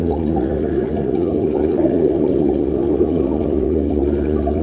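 Room tone of a large indoor arena: a steady low hum with an even background rumble.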